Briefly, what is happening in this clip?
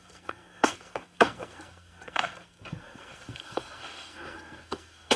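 Wooden knocks and thuds as a shop-made wooden dowel-drilling jig is pushed and tapped onto the edge of a wooden panel until it seats against its stop.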